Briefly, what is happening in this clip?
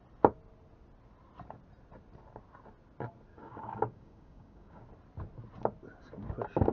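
Irregular knocks, clicks and short rattles of a partly dismantled two-stroke chainsaw being handled and worked with hand tools on a wooden bench.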